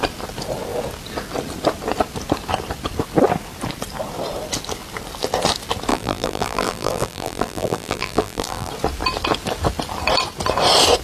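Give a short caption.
A person biting and chewing mouthfuls of mala xiang guo (spicy stir-fried sausage, squid, tofu skin and greens) close to a clip-on microphone.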